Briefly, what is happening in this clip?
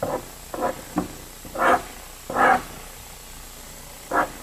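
Pen drawing on paper.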